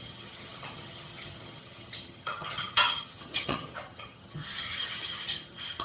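Scattered clinks and knocks of a knife and cut quince pieces against a stainless steel bowl while quinces are trimmed and chopped, the sharpest pair about three seconds in.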